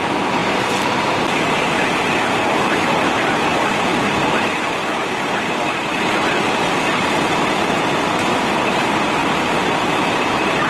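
Steady running noise of idling fire engines and street traffic, with a slight dip in level about four and a half seconds in.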